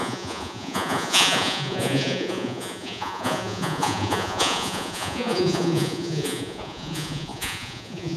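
Table tennis ball clicking off paddles and bouncing on the table in a rally, a sharp click about every half second, with voices talking in the hall.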